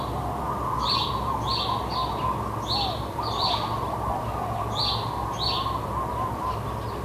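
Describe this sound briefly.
Doves cooing continuously among other birds.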